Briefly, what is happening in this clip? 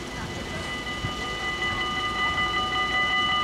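Dutch level-crossing warning bells ringing steadily, the signal that the barriers are closing for an approaching train.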